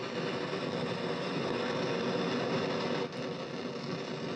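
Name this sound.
television static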